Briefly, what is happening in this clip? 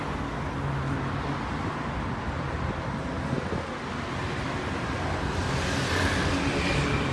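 City road traffic: cars driving past in a steady stream on a busy multi-lane road.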